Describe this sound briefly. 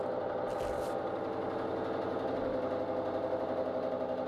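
A 2.5-inch carbide face mill on a milling machine takes a 50-thousandths facing cut across a steel block.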